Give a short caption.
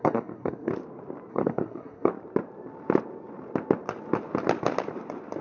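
Fireworks launching and bursting.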